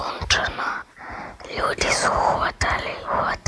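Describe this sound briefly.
A woman narrating in a whisper, in short phrases with brief pauses between them.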